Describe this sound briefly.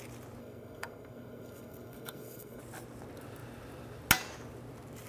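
Small metallic clicks and taps of a hooked pick and a brake spring against the parking brake shoes and backing plate as the spring is worked into its notch.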